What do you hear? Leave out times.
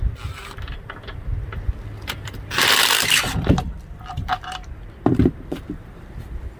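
Cordless impact wrench hammering in five short bursts as it spins the lug nuts off a car wheel, the last burst the longest, with small clicks and handling noises between.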